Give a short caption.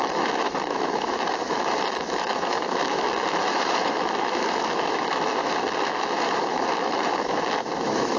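Steady rushing noise of skiing fast downhill: skis hissing and scraping over the snow, mixed with air rushing past the handheld camera.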